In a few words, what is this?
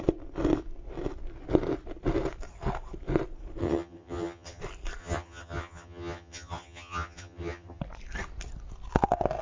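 eating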